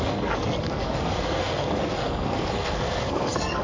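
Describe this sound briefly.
Steady, loud wind noise buffeting the microphone, a dense low rumble with no clear engine or voice in it.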